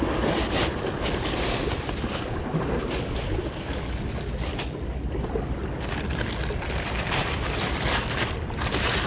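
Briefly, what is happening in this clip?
Wind buffeting the microphone with a low rumble, over the wash of sea waves against rocks.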